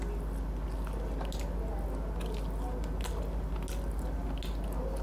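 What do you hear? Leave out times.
A person chewing a piece of KFC Golden Butter Cereal fried chicken close to a clip-on microphone: soft, scattered crunches and clicks from the mouth and fingers, over a steady low hum.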